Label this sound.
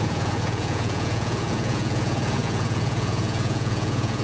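boat engine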